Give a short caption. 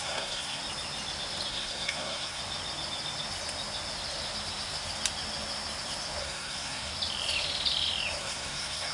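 Steady, high-pitched insect drone in the forest.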